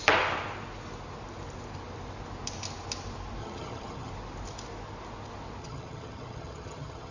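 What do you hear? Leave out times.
Small metal clicks and taps of TV antenna hardware being fitted by hand: a washer, nut and aluminium element rod going onto the antenna's top bracket.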